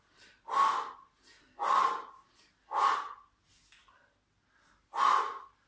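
A man's forceful breaths out, one with each swing of a side-to-side lunge and arm-swing exercise. There are five short puffs, about one a second, with a pause about three and a half seconds in.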